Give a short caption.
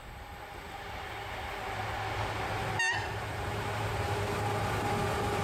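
HŽ class 1141 electric locomotive approaching, its rumble and hum growing steadily louder.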